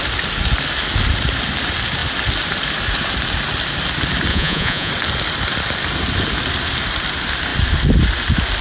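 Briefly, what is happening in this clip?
Vegetables sizzling in a steel pan over an open wood fire, a steady frying hiss.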